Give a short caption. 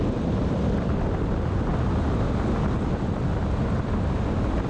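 Toyota FJ Cruiser's 4.0-litre 1GR-FE V6 at full throttle, not supercharged.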